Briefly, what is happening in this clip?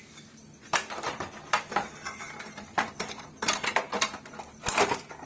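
Irregular metallic clinks and knocks from a circuit board with a finned aluminium heatsink being handled inside an amplifier's metal chassis.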